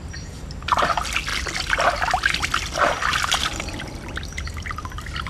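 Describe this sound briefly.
River water splashed and poured by hand over a bamboo basket of freshwater snails to wash them.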